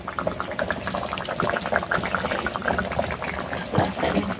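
Fish curry boiling in a metal kadai over a wood fire, bubbling with a dense run of quick small pops.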